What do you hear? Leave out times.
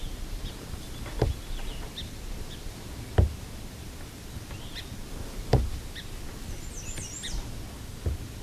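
Small birds chirping in short calls.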